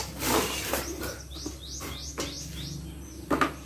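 A bird chirping a quick run of about five or six short high chirps. Around it, handling noise: a rustle at the start and a couple of sharp knocks, the loudest near the end.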